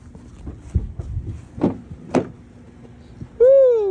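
Two sharp knocks about two seconds in, then near the end a high-pitched voice calls out once, its pitch rising slightly and then falling, about half a second long.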